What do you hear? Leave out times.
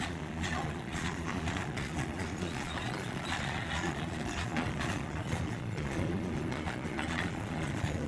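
Freight train wagons rolling past close by: a steady rumble of steel wheels on rail with a running clickety-clack as the wheels pass over the rail joints.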